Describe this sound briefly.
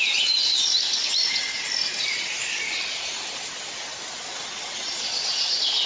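Birdsong ambience.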